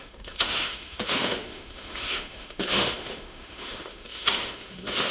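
Shovel and trowels scraping through and turning gritty wet concrete on a metal mixing tray: repeated crunching scrapes about once a second, with a couple of sharper clinks of metal on the tray.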